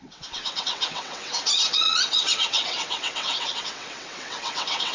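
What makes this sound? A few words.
birds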